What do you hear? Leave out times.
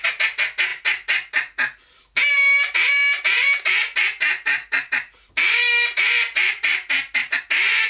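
Cadence duck call blown as a mallard hen in a hunting calling sequence: hail call, greeting, landing and comeback quacks and feeding calls.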